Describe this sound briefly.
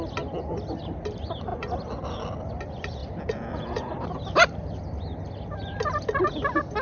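A flock of chickens clucking softly as they forage.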